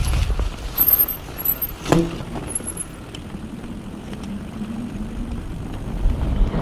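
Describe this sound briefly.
Fat e-bike riding on a snowy trail: low wind rumble on the helmet-camera microphone, a few short faint high squeaks.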